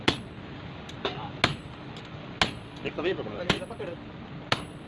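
Sledgehammer blows on a handled top tool (set hammer or hot chisel) held on steel over an anvil: five sharp strikes about a second apart, each with a high metallic ring.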